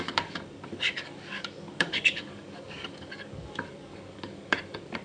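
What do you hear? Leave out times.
Metal spoon stirring flour and water in a small plastic tub, with rapid, irregular clicks and scrapes of the spoon against the tub's sides and bottom as the mixture is worked into a lump-free paste.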